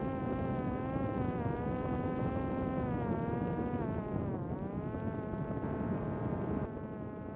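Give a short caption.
Parrot Disco fixed-wing drone's electric motor and pusher propeller, heard from on board as a steady buzz whose pitch keeps rising and falling with the throttle.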